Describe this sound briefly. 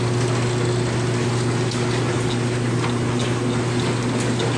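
Clothes dryers running: a steady low hum with a fainter higher tone, and a few light clicks.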